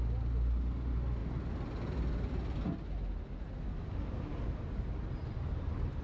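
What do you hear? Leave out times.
Busy city street ambience: a steady low rumble of traffic and wind, with the voices of passersby.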